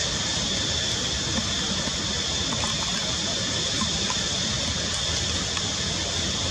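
Steady outdoor background noise: an even hiss with a high-pitched drone over a low rumble, and a faint tick near the end.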